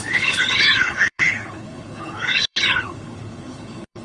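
Two cats fighting, one yowling. A long call about half a second in rises and then falls away, and a second, shorter call comes about two and a half seconds in.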